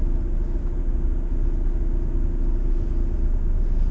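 Lorry's diesel engine running steadily at low speed, a constant low rumble with a steady hum, heard from inside the cab as the truck creeps onto the shuttle train.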